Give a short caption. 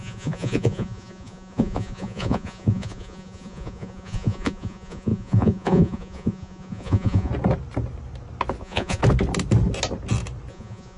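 Hands fitting aftermarket turbo-style AC vents into a plastic dash trim bezel: scattered plastic clicks, knocks and rattles as the vents are pushed in and twisted until they click into place, over a steady low hum.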